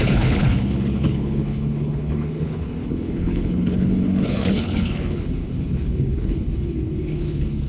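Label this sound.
car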